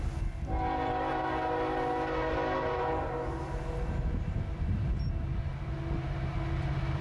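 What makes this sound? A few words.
train horn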